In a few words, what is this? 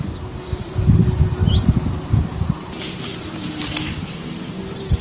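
wind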